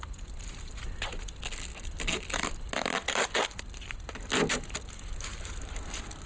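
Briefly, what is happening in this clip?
Plastic gallon jugs and a duct-tape band being handled.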